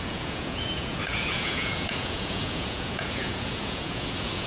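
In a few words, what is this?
knife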